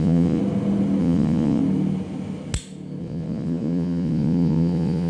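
A single sharp metallic click about two and a half seconds in: the lid of a Dunhill Rollagas lighter snapping shut. A steady low hum runs underneath.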